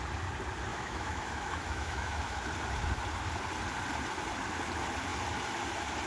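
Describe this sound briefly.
Water of a man-made rock waterfall rushing and splashing steadily over stones into a shallow pool.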